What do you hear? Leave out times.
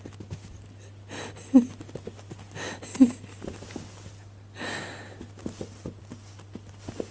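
Kittens pouncing and scrambling on carpet: an irregular scatter of soft thuds and scuffs, a few of them sharp, with several short breathy bursts among them.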